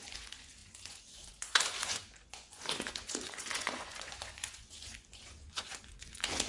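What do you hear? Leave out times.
Bead-filled blue slime being stretched, folded and squeezed by hand: irregular crackles and squishy pops as the slime and beads pull apart and press together, with a few louder bursts.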